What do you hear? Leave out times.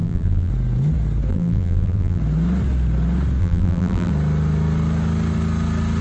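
V8-swapped Ford Ranger pickup accelerating hard from a standing start in a drag race, heard from inside the cab: the engine pitch climbs and drops back at each gear change.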